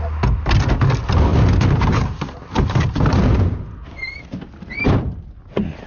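Blue plastic pallets knocking, sliding and thumping as they are shoved into a pickup bed against an IBC tote's steel cage, with a few short squeaks just past the middle and one sharp knock about four and a half seconds in.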